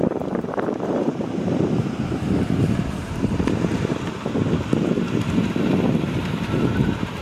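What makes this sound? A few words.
wind noise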